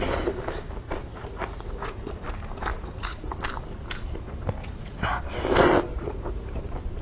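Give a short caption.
Close-up eating sounds of a person slurping a soft braised stuffed green pepper into the mouth and chewing it.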